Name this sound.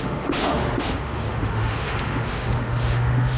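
squeegee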